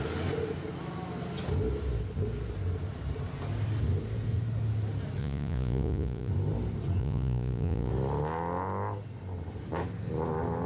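Lowered Honda Civics drive slowly past, their exhausts droning at low revs. Near the end an engine revs up twice, its pitch climbing each time.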